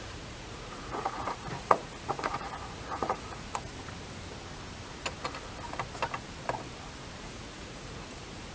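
Scattered light clicks and rattles of a halogen headlight bulb being handled and fitted into its plastic headlight housing, with a dull bump right at the start.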